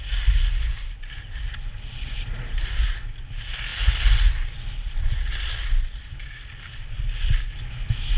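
Edges scraping and swishing over hard-packed, bumpy snow on a mogul run, one swish about every second as the rider turns, over a steady low rumble of wind buffeting the microphone.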